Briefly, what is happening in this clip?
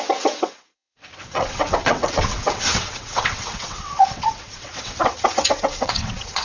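Chickens clucking in quick, broken runs.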